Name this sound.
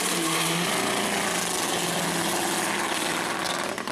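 car engine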